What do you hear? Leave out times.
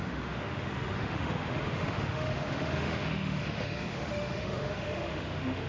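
Steady street traffic noise with a continuous low rumble of passing vehicles.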